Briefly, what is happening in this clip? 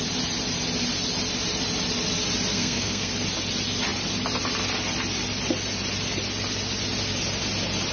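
Paddy winnowing machine running, its fan blowing a steady rushing hiss of air and chaff as paddy pours through, over a steady low hum.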